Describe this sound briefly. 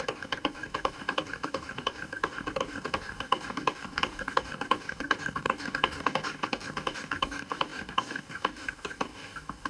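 Willcox & Gibbs single-thread chain-stitch sewing machine running steadily, a fast, even stream of mechanical clicks with a steady whirr beneath.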